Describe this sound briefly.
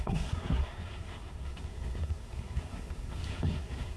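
Printed paper sheets rustling and crackling irregularly as they are handled and turned.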